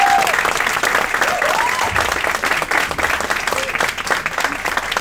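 Small audience applauding, with a few cheers near the start; the clapping thins out and fades toward the end.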